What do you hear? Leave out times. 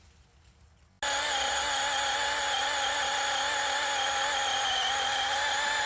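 A cut tree giving scattered cracks and snaps.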